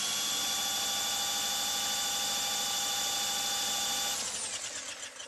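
Electric drill with a socket on the flywheel nut, spinning over a Craftsman 4.5 lawn mower engine: a steady, high drill whine that winds down about four seconds in. The engine turns over without catching, its gas supply shut off.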